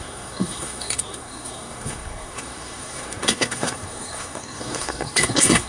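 Short handling noises: a few scattered clicks and rustles, the loudest cluster about five and a half seconds in, over a faint outdoor background.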